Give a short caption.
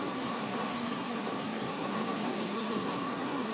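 Medium-size hydro turbine and generator set running at speed: a loud, steady machine hum over a dense rush of noise, with two constant tones, one low and one high.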